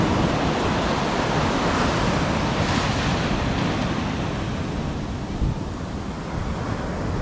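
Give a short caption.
Ocean surf breaking and foaming up a sandy beach, swelling and fading in slow waves, with wind buffeting the microphone.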